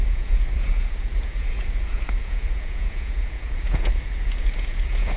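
Wind rumbling on a body-worn camera's microphone, with a few faint ticks scattered through it.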